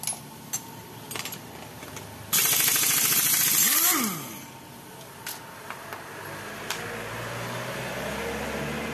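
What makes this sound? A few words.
impact wrench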